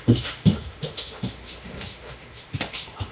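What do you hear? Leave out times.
German Shepherd panting, a quick uneven run of short breaths.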